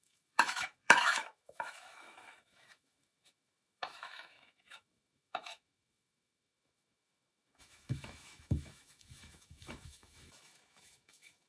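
A metal spoon knocks and scrapes against an enamel bowl as soft, sticky dough is scraped out onto a heap of flour, two sharp knocks loudest early on. After a pause, dull thuds and rubbing as the dough is pressed and turned in the flour by hand.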